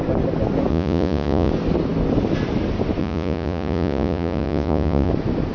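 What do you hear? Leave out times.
Steady low rumble and hiss on the microphone, with faint scattered clicks from hands working wires into an electric scooter's deck.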